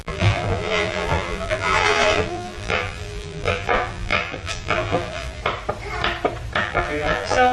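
Wooden spatula scraping and tapping against a nonstick frying pan as a bánh xèo crêpe is loosened and folded: a run of irregular sharp taps, about two a second.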